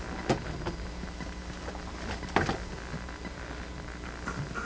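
A few sharp knocks, about half a second, one second and two seconds in, over a steady low hum of room noise.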